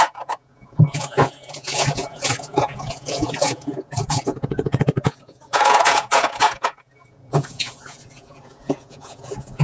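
Cleaning at a stainless steel kitchen sink: irregular rustling and scraping bursts, with a run of quick strokes about three and a half seconds in and a louder burst about five and a half seconds in, then a sponge rubbing over the soapy steel basin near the end.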